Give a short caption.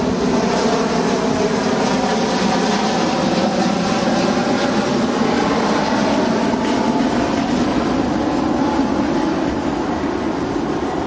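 Twin-engine Airbus A330 airliner on final approach with gear down.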